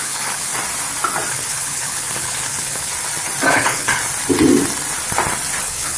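Cooked rice sizzling in hot ghee and tempered mustard seeds in a kadai as it is stirred with a steel slotted spoon: a steady sizzle, with a few knocks and scrapes of the spoon on the pan about three and a half to five and a half seconds in.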